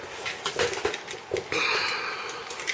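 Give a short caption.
Hard plastic Plarail toy locomotives being handled: scattered clicks and light taps of plastic on plastic.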